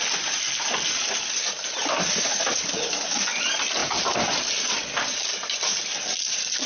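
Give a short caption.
Several goats chewing and tearing long green leafy fodder, with crunching, crackling bites and the rustle of leaves being pulled from the trough, in quick irregular bursts throughout.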